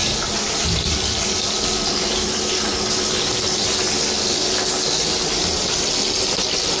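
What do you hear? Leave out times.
Hot oil sizzling and crackling in a wok as marinated fish pieces fry.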